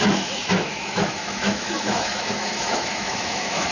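Stanier 8F steam locomotive No. 48773 hissing steadily as steam escapes. Over the first two seconds a series of soft beats comes about twice a second and fades out.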